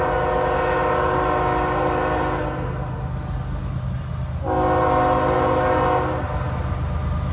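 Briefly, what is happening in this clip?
Lehigh Valley heritage diesel locomotive 8104 (a Norfolk Southern ES44AC) blowing its multi-chime air horn as it approaches a grade crossing, over the low rumble of the engine and train. The horn gives two long blasts, a short one and another long one, the standard grade-crossing signal. It ends with a quick run of short toots as a horn show.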